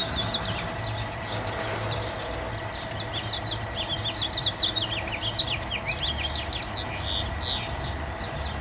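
Birds chirping faintly in the background: a rapid run of short, high chirps, over a steady low hum.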